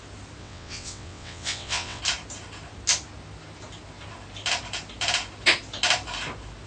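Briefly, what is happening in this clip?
Scattered light clicks, taps and short scrapes of hands and a small tool working the wiring and terminals of a ceiling fluorescent light fitting. The sounds come at irregular moments.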